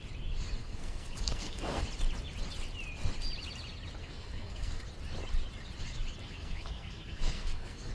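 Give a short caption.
Outdoor countryside ambience.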